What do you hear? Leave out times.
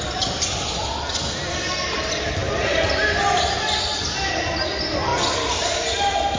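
Indistinct voices and a basketball bouncing on a hardwood gym floor, echoing in a large hall.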